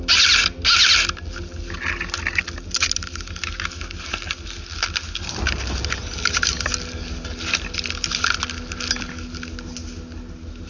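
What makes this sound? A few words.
footsteps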